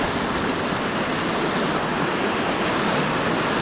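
Whitewater rapids rushing close by, a steady even noise of churning river water.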